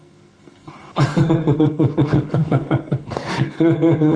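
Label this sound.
laughter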